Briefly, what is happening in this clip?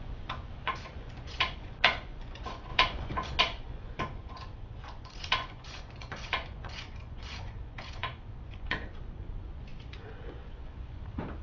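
Hand socket ratchet clicking in short, uneven runs while the bolts holding the new front wheel hub bearing to the steering knuckle are run in, with a few sharper metal clacks from the tool against the hub.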